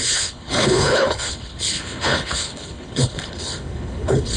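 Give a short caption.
Pencil scratching on workbook paper as straight lines are drawn.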